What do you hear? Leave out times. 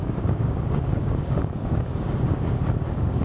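Yamaha Fazer 250 single-cylinder engine running at cruising speed, with wind buffeting the microphone.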